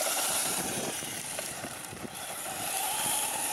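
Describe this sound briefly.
A radio-controlled car's motor running hard as the car tears across gravel, a dense mechanical buzz mixed with gravel spray.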